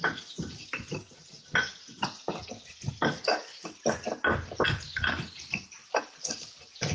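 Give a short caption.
Stone pestle working a chili paste in a stone mortar (cobek and ulekan).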